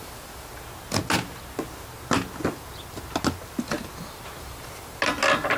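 Plastic clicks and knocks of an ATV's air box cover being unclipped and lifted off: a few sharp clicks about a second apart, then a quick rattling cluster near the end.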